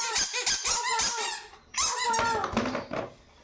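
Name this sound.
child squealing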